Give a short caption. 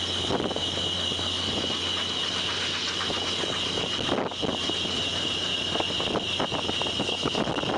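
Passenger train riding at speed, heard from an open car window: a steady rumble and wind on the microphone, with scattered clicks from the wheels on the rails.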